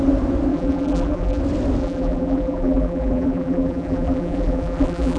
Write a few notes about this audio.
place revisited on a warm October afternoon (Sony PCM D50, DPA4060)